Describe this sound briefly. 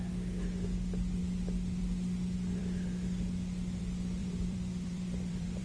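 A steady low mechanical drone: one constant hum over an even rumbling noise, with a few faint clicks.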